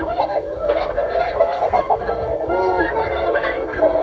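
Many geese honking at once, a dense chorus of short overlapping calls with no let-up.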